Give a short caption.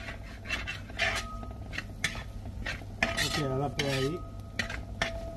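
A metal spoon stirring and scraping masala frying in rendered beef fat in a pan, with repeated clicks of the spoon against the pan over a light sizzle.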